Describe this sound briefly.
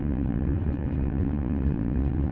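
Steady low drone inside the cabin of an Airbus A321-112 in flight: the CFM56 engines and the rush of air over the fuselage, heard from a window seat beside the wing.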